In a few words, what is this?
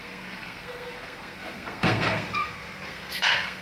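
truck tailgate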